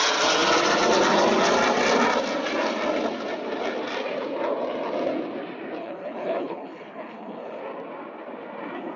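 A fighter jet flying past with loud, rushing jet engine noise that weakens from about three seconds in as the aircraft draws away.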